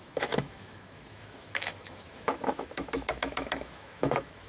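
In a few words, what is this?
insect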